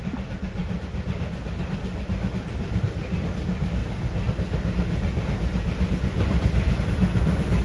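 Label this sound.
steam train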